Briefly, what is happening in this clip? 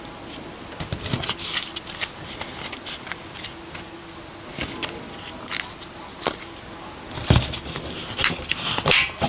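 Close handling noise of aluminium foil crinkling around a small metal lure blank, with irregular sharp clicks and knocks from a plastic spring clamp and wooden blocks.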